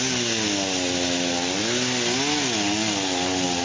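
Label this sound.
chainsaw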